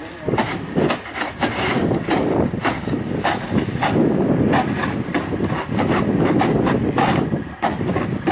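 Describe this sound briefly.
Several snow shovels scraping and knocking on a paved driveway as snow is cleared.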